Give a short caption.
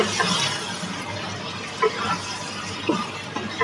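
Light, scattered clinks and knocks of kitchenware being handled at a kitchen sink, about five in all.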